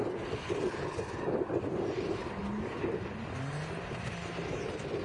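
Turbocharged BMW E30 drifting: the engine revs up and down several times as the car slides sideways on spinning rear tyres.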